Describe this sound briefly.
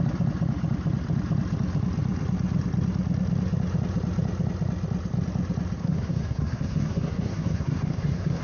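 S&S 131 cubic-inch stroker V-twin with S&S 625 cams in a 2003 Harley-Davidson Road Glide, idling steadily with a fast, even pulse and no revving.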